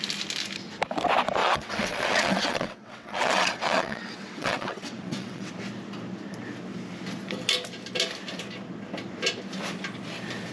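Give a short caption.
Steel slider bracket and bolts being handled and shifted into place under the vehicle.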